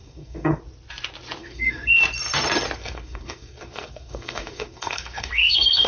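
A small plastic zip bag full of jig hooks crinkling and rustling as it is picked up and handled. A bird chirps briefly about one and a half seconds in, and again with a rising call about five and a half seconds in.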